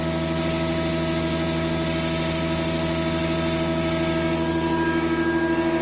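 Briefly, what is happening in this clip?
Holzmann HOB 400V planer-thicknesser's feed motor and gearbox running at a constant speed, a steady whine of several held tones over a hiss. The owner takes the gearbox to be damaged.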